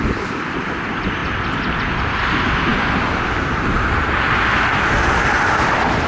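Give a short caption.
Distant vehicle noise.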